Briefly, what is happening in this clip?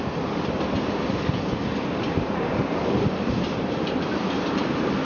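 Jet airliner's engines running at high power as it rolls along the runway: a loud, steady rumble.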